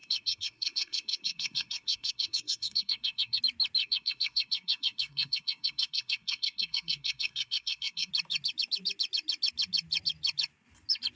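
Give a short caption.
Kingfisher nestlings giving a continuous, rapid, high-pitched ticking begging call.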